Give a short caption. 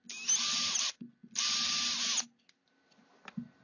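Cordless drill drilling into a wooden block, run in repeated spurts.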